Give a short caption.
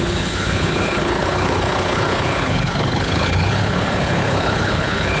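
New Holland telehandler's diesel engine running as it drives past close by, with its reversing alarm beeping in a regular high-pitched series over the engine.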